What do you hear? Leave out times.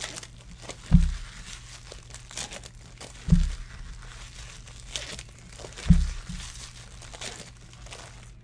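Foil trading-card pack wrappers crinkling and tearing as packs are opened and cards handled.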